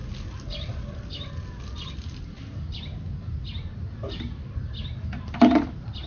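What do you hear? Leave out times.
Birds chirping again and again in short high notes over a steady low rumble.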